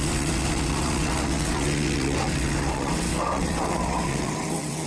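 Small gasoline engine of a pressure washer running steadily under load, with the hiss of the water spray, the low engine hum easing slightly near the end.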